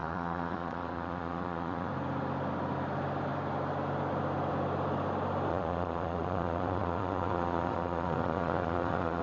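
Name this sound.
tractor engine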